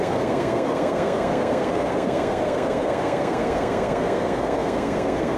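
Steady rush of a flooded, fast-running river.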